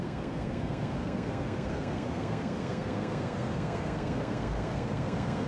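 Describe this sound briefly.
Steady rush of fast-flowing river water churning below a dam and spilling past a bridge pier.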